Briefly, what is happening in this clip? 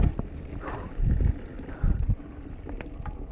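Diamondback Mission 1 mountain bike riding fast downhill on a dirt trail: tyres rumbling over the ground and the bike rattling and knocking over bumps, with wind buffeting the microphone.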